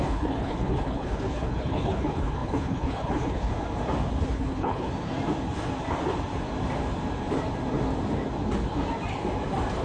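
Express passenger coach rolling slowly out of a station: a steady rumble of wheels on rail, with irregular clicks and knocks as the wheels cross rail joints and points.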